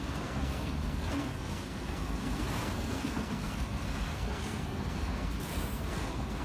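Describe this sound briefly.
Autorack freight cars of a manifest train rolling past: a steady loud rumble and clatter of steel wheels on the rail, with a few brief high screeches along the way.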